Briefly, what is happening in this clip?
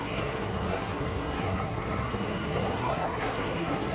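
Jet airliner engines at high power during takeoff, a steady roar throughout.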